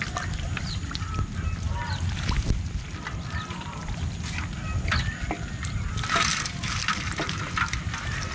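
Small live fish flapping and splashing as a ring net trap is shaken out into an aluminium pot, with water sloshing and a sharp knock about two and a half seconds in. The flapping and splashing are loudest around six and a half seconds in. A few short animal calls sound in the background.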